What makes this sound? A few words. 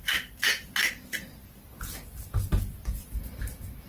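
pepper mill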